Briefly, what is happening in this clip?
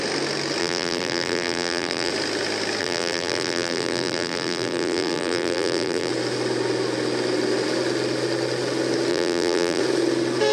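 International Harvester farm stock tractor's diesel engine running hard under load, pulling a weight-transfer sled.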